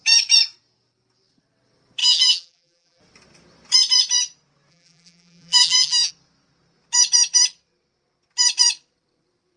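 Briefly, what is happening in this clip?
Betet kelapa parrot (Tanygnathus) lure-call recording.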